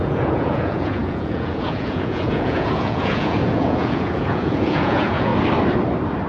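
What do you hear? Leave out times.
Jet engines of BAE Hawk T1 display aircraft flying past: a loud, steady rushing noise that swells a little and eases off.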